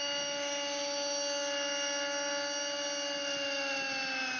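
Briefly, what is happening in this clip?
Radio-controlled model helicopter's glow-fuel (nitro) engine and rotors running at a steady high-pitched whine.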